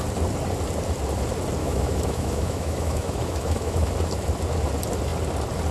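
Steady rain falling, with a low rumble underneath and a few scattered light ticks.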